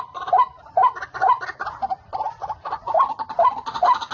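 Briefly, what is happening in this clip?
White-breasted waterhen (ruak-ruak) calling, played as a bird-hunting lure call.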